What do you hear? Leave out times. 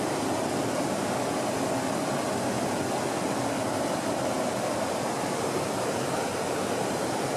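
Creek water rushing steadily over rock ledges and around boulders in small white-water cascades.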